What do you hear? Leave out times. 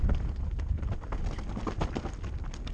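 Mountain bike descending a rocky trail of loose limestone: tyres crunching and knocking over stones in a dense, uneven clatter, with the bike rattling over the bumps. Wind rumbles on the camera microphone, louder at speed.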